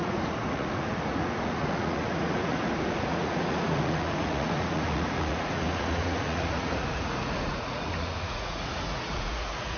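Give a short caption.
Steady rumble of city road traffic mixed with an MTR Kwun Tong Line M-Train on the elevated track above.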